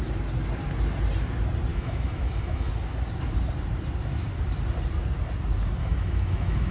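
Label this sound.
rooster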